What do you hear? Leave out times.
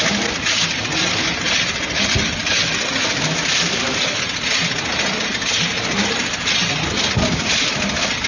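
Automatic essential-oil filling machine running, with a dense rattle of many small clicks as small glass bottles knock together on the feed screw.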